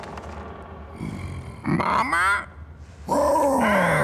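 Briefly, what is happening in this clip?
Growls and grunts from a mutant snapping turtle and wolf creature, voiced for film. There are four separate calls, the third with a fast rattling trill and the last one long and falling in pitch.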